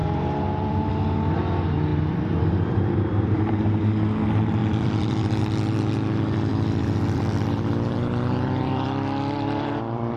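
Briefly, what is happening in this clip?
Car engines accelerating hard on a track, revs climbing and dropping sharply at each gear change, with several cars passing one after another.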